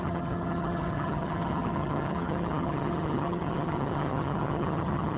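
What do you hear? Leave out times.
BMW S1000RR's inline-four engine running at highway cruising speed, mostly buried under a steady rush of wind on the microphone; its faint hum drifts slowly up and down in pitch with the throttle.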